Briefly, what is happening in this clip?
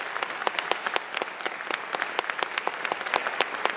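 Audience applauding.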